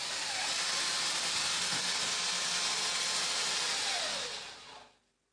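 Electric drill running steadily at full speed, starting suddenly and then winding down near the end with a falling whine.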